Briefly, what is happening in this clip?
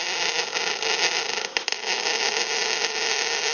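Novoarc MIG-200GB welder running a CO2 gas-shielded MIG arc on thin sheet steel at low current.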